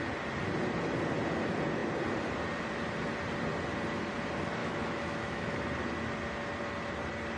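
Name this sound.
machine hum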